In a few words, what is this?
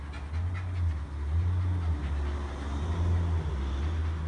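dog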